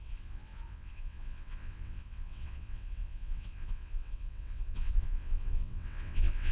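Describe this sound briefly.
Wind buffeting a helmet camera's microphone while a mountain bike rolls and rattles down a dirt trail, getting louder as speed builds.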